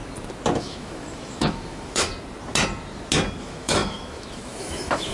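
Hammer blows on the long steel engine through-bolt of a Honda CBR1000F, driving it out of the engine mounts: one blow, then five sharp ringing strikes about half a second apart.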